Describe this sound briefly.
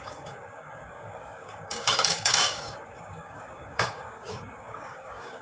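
Utensil stirring pumpkin soup in a steel pot, clinking and knocking against the pot at irregular intervals over a steady faint hiss.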